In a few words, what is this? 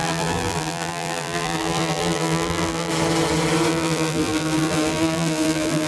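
drone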